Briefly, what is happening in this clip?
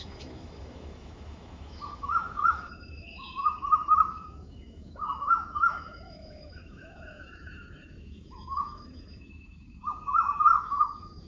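Wild birds calling.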